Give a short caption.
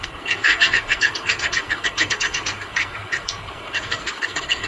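Pepper grinder being twisted over a pot.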